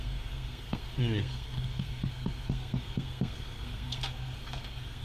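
Hands tapping and handling a cardboard box on a tabletop: one click, then a quick run of about seven light knocks at roughly four a second, then a few fainter ticks, over a steady low hum.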